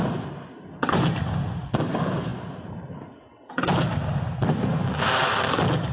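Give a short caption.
Aerial fireworks fired close by.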